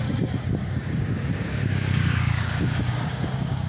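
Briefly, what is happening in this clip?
Maxxi Bimo 102 combine harvester's engine idling steadily, a constant low hum.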